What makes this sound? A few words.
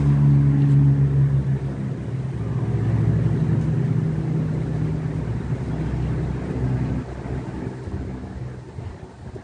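vehicle engine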